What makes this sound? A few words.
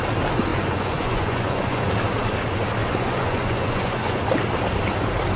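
birds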